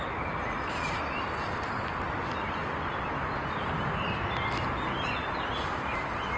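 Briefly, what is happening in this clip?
Birds chirping: many short, high calls scattered throughout over a steady background hiss.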